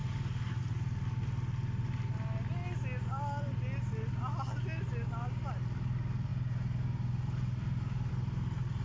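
Mahindra Alfa auto-rickshaw's engine running with a steady, loud low drone while being driven, heard from the driver's seat. A voice talks over it now and then.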